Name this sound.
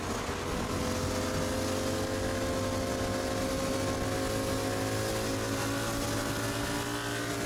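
motorcycle engine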